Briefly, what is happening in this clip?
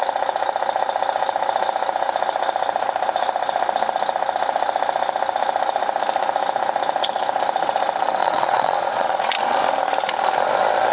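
Detroit Diesel Series 60 engine of an MCI D4500 coach running steadily, heard from inside the bus, with processing that strips out passengers' talk.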